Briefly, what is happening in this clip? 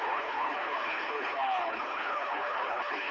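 CB radio speaker playing other stations' voices on a busy channel, several talking over one another, garbled and mixed with static, with the thin, narrow sound of radio audio.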